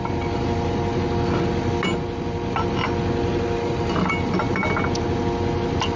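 Scattered light metal clinks and taps, a few with brief ringing, as steel parts are fitted to a Caterpillar 933G steering clutch and brake drum assembly during the throw-out yoke refit. A steady mechanical hum at several fixed pitches runs underneath.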